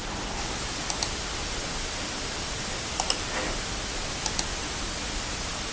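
Computer mouse button clicking three times, each a quick double click of press and release, over a steady background hiss.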